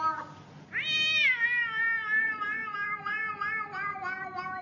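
A domestic cat's long, drawn-out meow. A quieter call comes first; about a second in the pitch jumps sharply up, then wavers and slowly sinks over several seconds.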